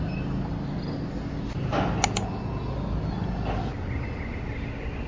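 Outdoor ambience: a low steady hum with faint high chirps, and two sharp clicks in quick succession about two seconds in.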